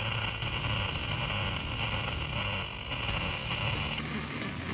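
MIG welding arc on aluminium: 0.045 in 5356 wire in 100% argon, fed by a Fronius TransSteel 2200 inverter on 230 V, burning along a 1/8 inch lap joint with a steady hiss over a low hum. The hiss shifts higher about four seconds in.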